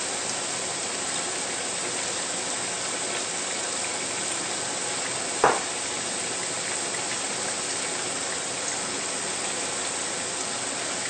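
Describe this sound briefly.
Fleischkrapfen frying in hot fat: a steady sizzle with spattering. A few short sharp knocks stand out over it.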